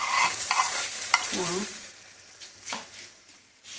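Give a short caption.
Egg roll frying in a non-stick pan, sizzling, with scattered sharp taps and scrapes of a utensil against the pan as the rolled omelette is handled.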